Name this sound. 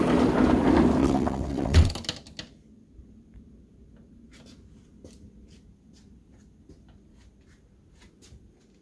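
sliding door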